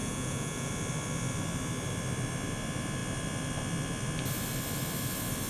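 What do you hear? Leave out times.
Small gear pump's electric motor running steadily, a hum with several fixed whining tones as it circulates water through the tubing.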